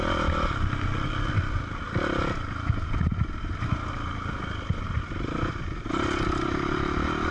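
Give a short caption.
Yamaha 426 dirt bike's four-stroke single-cylinder engine running, revving up and down again and again as the bike is ridden.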